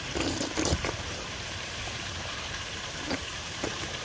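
A person sucking and slurping at a soft-boiled egg with a runny yolk, a short slurp about half a second in and a few faint clicks. Behind it runs a steady rush of stream water.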